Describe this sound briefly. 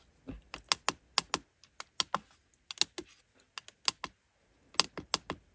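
Irregular clicking of the push buttons on a Chinese diesel heater's LCD controller, pressed many times in quick runs to scroll through digits while entering the settings passcode.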